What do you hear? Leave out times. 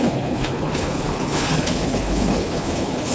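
Alexander Dennis Enviro200 MMC single-deck diesel bus heard from inside the cabin while driving: a steady engine and road rumble with occasional rattles of the fittings.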